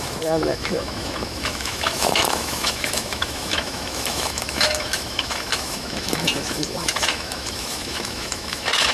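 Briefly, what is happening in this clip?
Scattered clicks, knocks and clinks of a man climbing a ladder fixed to a pine trunk, with his climbing harness and metal gear rattling.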